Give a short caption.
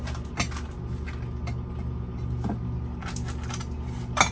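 Foil cream cheese wrappers crinkling and rustling as they are squeezed out, with scattered clicks and clinks against a stainless steel mixing bowl. A running microwave oven hums steadily underneath.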